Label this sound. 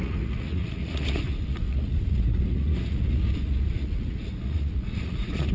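wind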